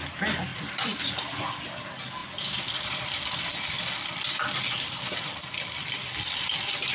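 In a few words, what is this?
frying oil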